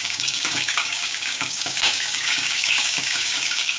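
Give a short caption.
Breadcrumb-coated bread rolls deep-frying in hot oil in a steel kadhai.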